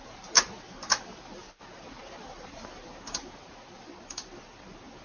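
Computer mouse clicking: two sharp clicks about half a second apart, starting about half a second in, another a little past three seconds, then a quick double click near four seconds.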